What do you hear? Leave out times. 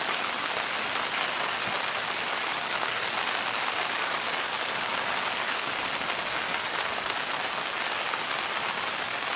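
Steady rain falling on foliage, an even hiss.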